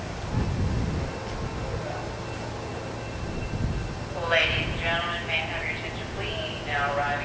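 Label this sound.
PA announcement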